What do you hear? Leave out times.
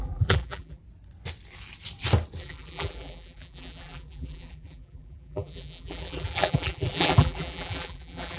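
Clear plastic shrink-wrap being torn and peeled off a Blu-ray box: irregular crinkling and ripping in several separate spells, with short quiet gaps between them.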